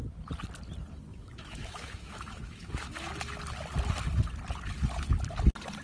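Bare feet wading and splashing through shallow muddy water, with irregular sloshing that grows busier about one and a half seconds in. A single sharp knock near the end.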